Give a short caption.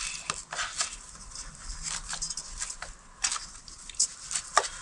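Irregular small clicks, taps and crackling rustles, like hands working with material.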